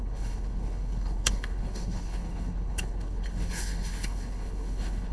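Steady low hum inside a car's cabin, with a few sharp clicks and a short rustle about three and a half seconds in from eating and handling plastic takeout trays.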